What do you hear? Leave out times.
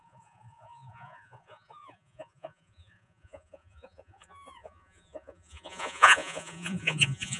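Animal calls.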